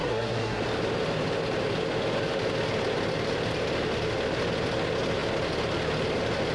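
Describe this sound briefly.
Fire engine idling: a steady, unchanging engine rumble with a constant hum above it.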